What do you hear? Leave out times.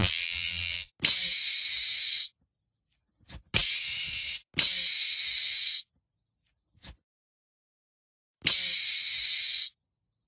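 Meerkat hissing.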